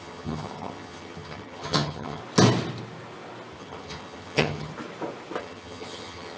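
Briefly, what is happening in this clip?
Scattered knocks and clicks of a reptile tank and its fittings being handled and opened.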